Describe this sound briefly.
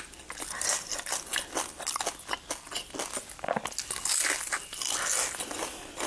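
Close-miked crunching and chewing of crispy deep-fried pastry, bite after bite, with sharp crackles from the crust.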